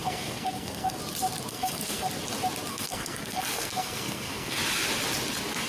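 Outdoor ambience: a short, high, steady pip repeating about three times a second, stopping about four seconds in, with scattered light clicks and a brief rustling hiss about four and a half seconds in.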